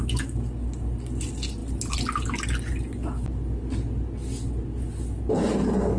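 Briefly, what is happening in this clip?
A metal spoon stirring liquid in a ceramic bowl.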